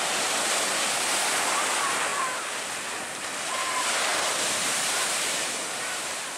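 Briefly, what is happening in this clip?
Ocean surf breaking and washing in over shallow water. The rush of the waves swells and eases several times.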